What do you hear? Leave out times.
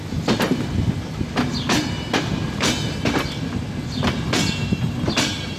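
Passenger train rolling slowly past close by.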